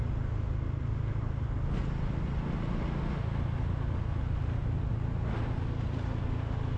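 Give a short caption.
A motorcycle being ridden, heard from the rider's camera: a steady low engine and wind rumble, with a few brief whooshes.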